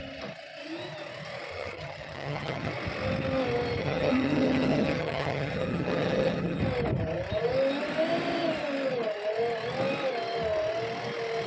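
JCB 3DX backhoe loader's diesel engine working under hydraulic load while loading gravel with its front bucket. The engine speed rises and falls over and over as the operator lifts, tips and manoeuvres.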